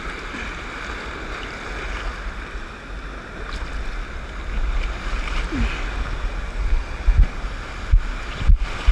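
Shallow surf washing and churning around a boogie board, heard from a camera right at the water line. A few short low thumps near the end as water and the board knock against the camera.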